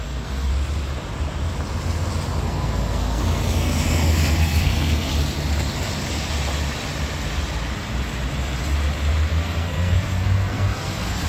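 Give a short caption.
Car tyres hissing on a wet road as traffic passes.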